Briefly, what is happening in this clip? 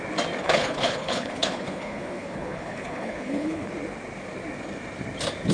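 Chairlift running on its haul rope.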